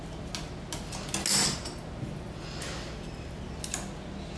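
Light handling noises of craft work on a wooden tabletop: a few faint clicks and taps, with one louder brief scrape about one and a half seconds in.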